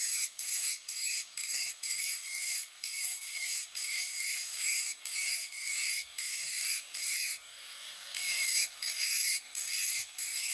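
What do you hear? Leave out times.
Angle grinder grinding the edges of steel knife blades.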